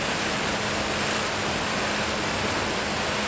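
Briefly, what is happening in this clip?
Steady rush of wind over the microphone in flight, with a faint low hum underneath.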